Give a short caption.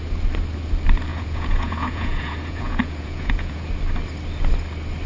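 Irregular light knocks and clicks, about a dozen and unevenly spaced, over a steady low rumble.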